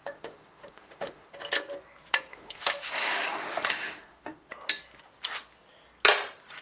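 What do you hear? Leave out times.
Pillar drill running and drilling through a copper boiler barrel and its butt strip.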